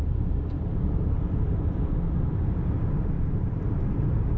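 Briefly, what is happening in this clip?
Steady low rumble of a car in motion, heard from inside the cabin: road and engine noise at an even cruising pace.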